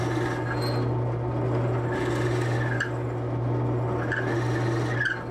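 Drill press running at a slow speed, about 500 RPM, with a steady motor hum under the rasping of a drill bit cutting into a wooden pen blank. The bit is pulsed into the wood to keep the heat down, so the cutting sound eases and picks up a few times.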